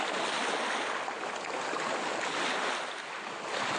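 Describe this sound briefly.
Gentle sea waves breaking and washing up the shore.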